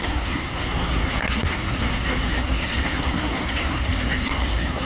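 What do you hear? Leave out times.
Water draining from a race car's ice-tank drain valve and splashing into a bucket below.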